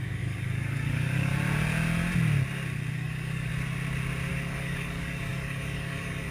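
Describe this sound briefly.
Motorcycle engine running under the rider, with wind rushing over the microphone.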